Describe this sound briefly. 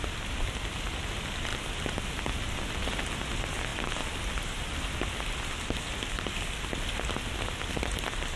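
Steady rain falling, with many sharp single drop hits landing close by at irregular intervals.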